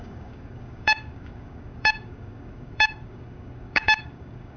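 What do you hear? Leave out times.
Teknetics Gamma 6000 metal detector giving short target beeps at a single pitch as a coin is swept past its coil.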